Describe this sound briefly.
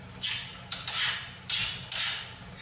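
A cooking utensil striking and scraping a pan as it chops up ground meat cooking there.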